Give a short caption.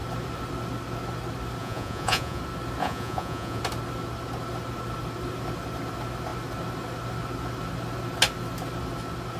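Steady hum of a room air conditioner running, with a few scattered clicks and knocks as the radio's chassis and parts are handled.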